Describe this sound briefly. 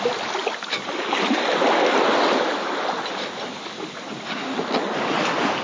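Sea water rushing along the hull of a sailboat under way offshore, with wind on the microphone.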